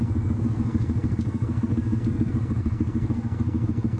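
Honda Grom's 125 cc single-cylinder engine idling steadily at a stop.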